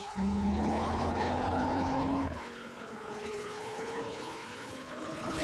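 Race car engines at high revs: a loud engine note climbs steadily in pitch for about two seconds and cuts off, then softer engine notes glide up and down, with a falling pitch near the end as a car passes.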